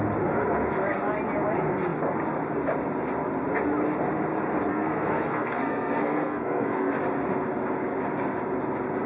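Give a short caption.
Cabin noise of a TTC Orion V city bus under way: steady engine and road noise with a constant hum.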